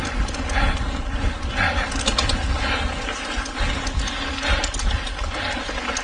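Mountain bike ridden over a rough dirt trail: scattered rattling clicks from the bike over a constant low rumble of wind on the microphone, with a soft swell that comes back about once a second.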